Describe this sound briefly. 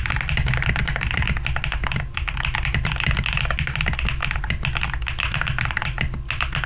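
Fast, continuous typing on a custom gasket-mounted mechanical keyboard with a POM plate and lubed Blackberry Boba switches (Boba top, Cherry Hyperglide bottom, Gazzew LT stem) in a foam-dampened aluminium-and-brass case.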